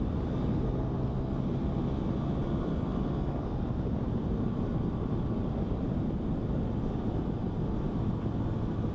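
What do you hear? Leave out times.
CFMoto Papio XO-1 minibike's single-cylinder engine running steadily at road speed, with wind rushing over the microphone.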